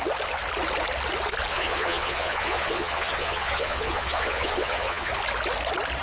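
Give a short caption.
Shallow stream water steadily running and trickling over and between concrete stepping stones, a continuous babbling rush with many small splashy crackles.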